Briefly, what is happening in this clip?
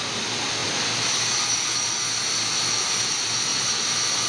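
Electric motor whine from a mobile lift platform transporter over a steady hiss.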